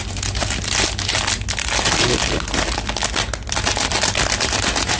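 Thin clear polythene bag crinkling and crackling in the hands as it is handled and pulled at along its freshly heat-sealed edge, a dense run of quick irregular crackles.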